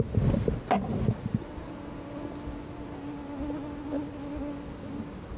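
A few sharp plastic clicks from the bait syringe being handled, then a flying insect buzzing close to the microphone: one steady low hum lasting about three seconds.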